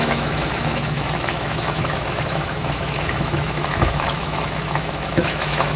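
Chicken skins boiling in liquid in a steel saucepan while a wooden spoon stirs them, with a couple of sharp knocks of the spoon against the pan about three and a half and five seconds in.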